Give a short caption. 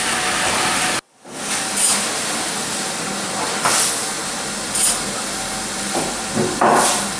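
Steady kitchen hiss with a few knocks.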